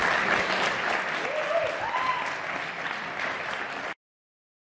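Audience applauding and cheering, with one voice rising in a brief whoop above the clapping about two seconds in. The sound cuts off abruptly about four seconds in.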